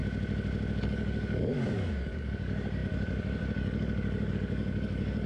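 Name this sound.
motorcycle engine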